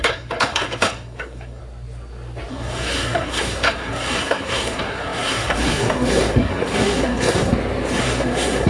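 Dishes and metal cutlery clinking sharply as a restaurant table is set, then a rough hiss that builds over several seconds with more clinks in it and cuts off suddenly near the end.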